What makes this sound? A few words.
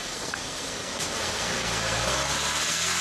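vehicle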